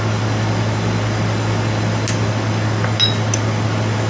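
A steady low hum with two light clinks, about two and three seconds in, of a spoon against a small ceramic dish as grated garlic is added to the mixing bowl.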